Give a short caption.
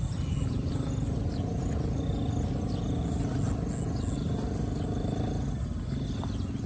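Wind buffeting the microphone in open paddy fields, heard as a steady low rumble.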